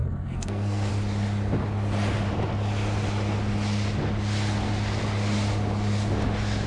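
A 30-horsepower four-stroke outboard motor running steadily with a low, even drone, with wind buffeting the microphone and water washing along the hull.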